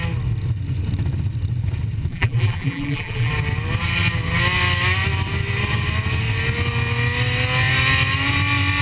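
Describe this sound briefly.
Folkrace car's engine heard from inside the car, revving up and falling away again and again as it is driven hard on a dirt track, over a constant heavy low rumble.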